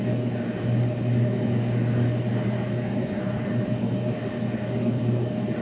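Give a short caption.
Two ultrasonic cavitation heads running in glasses of water, one of them on its highest setting: a steady electrical hum with a steady mid-pitched tone. A faint high tone comes and goes several times.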